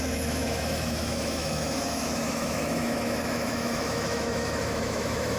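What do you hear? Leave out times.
Forestry harvester's 200-horsepower diesel engine running under load as the machine drives off through deep snow on its tracked bogie wheels.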